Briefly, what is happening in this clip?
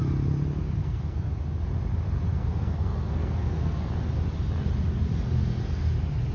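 City road traffic: a steady low rumble of car and motorcycle engines and tyres.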